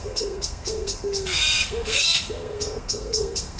Maintenon, France - The jay
A jay fighting with a blackbird, in a rural landscape.
29 July 2016, ~08:00